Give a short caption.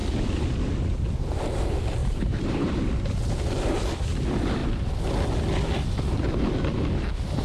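Wind rushing over a pole-mounted action-camera microphone, mixed with a snowboard's edge scraping and carving across groomed snow at speed.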